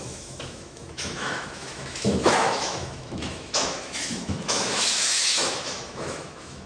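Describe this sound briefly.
Irregular thumps, knocks and scraping rustles as a capuchin monkey climbs and jumps on wire grid panels fixed over plywood on the wall.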